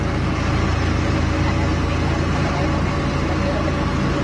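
Motorcycle engine running steadily at cruising speed, with wind and road noise.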